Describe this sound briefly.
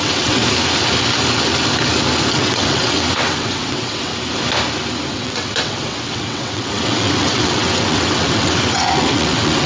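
Frozen mixed vegetables sizzling in hot oil in a steel wok, over the steady noise of a loud kitchen exhaust fan.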